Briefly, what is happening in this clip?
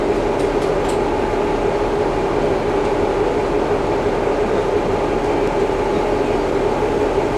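Kiha 11-100 diesel railcar at a standstill with its engine idling, heard from inside the car as a steady, even hum with no change in pitch.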